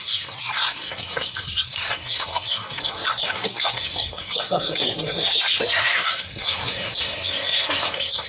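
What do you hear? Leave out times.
Chickens feeding at a trough.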